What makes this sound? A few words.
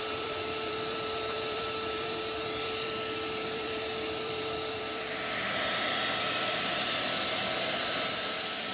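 angle grinder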